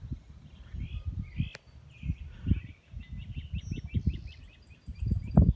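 A bird chirps in a quick run of short notes about four seconds in, over irregular low thumps and rumble that grow louder near the end.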